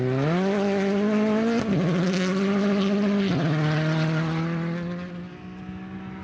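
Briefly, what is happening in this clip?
Rally car engines at full throttle, revving hard and shifting up through the gears.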